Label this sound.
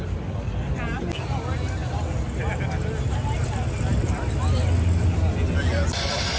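car engine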